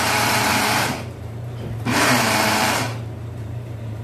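Electric mixer grinder (mixie) grinding dampened oats into flour in its large jar, run in short pulses. It runs until about a second in, stops, and runs again for about a second before stopping once more.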